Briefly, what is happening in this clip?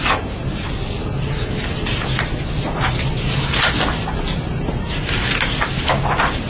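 Loose sheets of drawing paper rustling and sliding against each other as they are handled, in short, irregular swishes.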